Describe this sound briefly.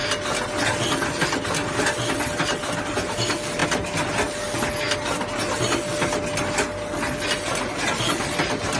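Automatic sanitary napkin bagging machine running: a dense, steady clatter of fast clicks and knocks from its moving parts, with a steady tone held underneath.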